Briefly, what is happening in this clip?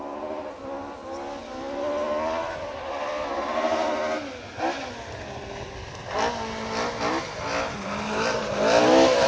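Historic rally cars at full speed on a stage, one after another.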